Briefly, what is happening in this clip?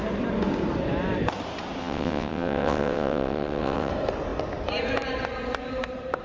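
Badminton rackets striking a shuttlecock: a series of sharp clicks, with people talking in the background.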